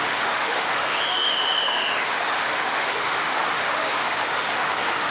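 Large open-air crowd applauding steadily. About a second in, one high whistle-like tone is held for about a second above the clapping.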